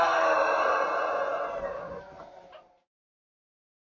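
A rooster crowing: one long drawn-out crow that fades away and stops about three seconds in.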